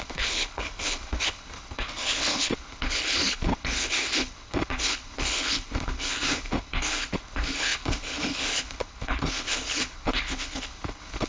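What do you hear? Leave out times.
Chalk writing on a small chalkboard close to the microphone: an irregular run of short scratchy strokes and taps.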